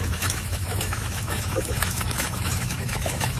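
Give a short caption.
A dog pawing and splashing in a shallow stream of muddy running water as it digs a channel, many small wet scratches and splashes, over a steady low rumble.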